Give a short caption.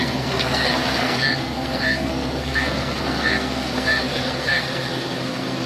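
Radio-controlled model range safety launch running on the water.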